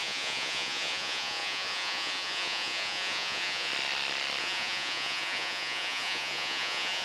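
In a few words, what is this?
impact driver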